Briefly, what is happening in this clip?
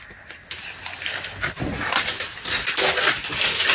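Plastic packet of coconut milk powder crinkling and crackling in the hands as the powder is shaken out of it into a glass measuring jug. The crackling comes in quick runs.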